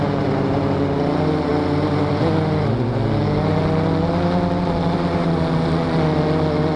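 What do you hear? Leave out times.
A Blade 350 QX quadcopter's four brushless motors and propellers whining, heard from on board.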